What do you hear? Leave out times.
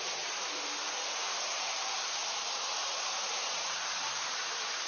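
Pressure-washer wand jetting water onto a soaked rug: a steady hiss of spray.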